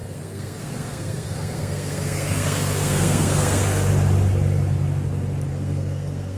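A bus driving past close by: its engine hum and tyre noise swell to a peak about three to four seconds in, then fade away.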